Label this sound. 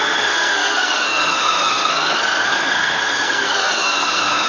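disc sander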